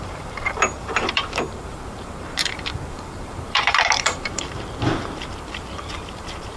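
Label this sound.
socket wrench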